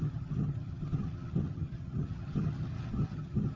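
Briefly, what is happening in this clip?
Hurricane Nicole's gusty wind and rain heard from inside a car.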